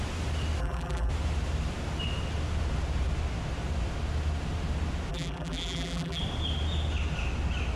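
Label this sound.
ambient noise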